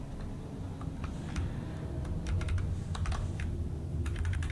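Typing on a computer keyboard: quiet keystrokes in short, irregular bursts with brief pauses between them.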